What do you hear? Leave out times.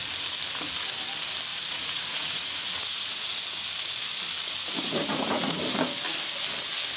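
Cubes of beef steak sizzling hard in frying pans over high gas flames, a steady hiss as the pans are stirred and tossed. A few short knocks come now and then.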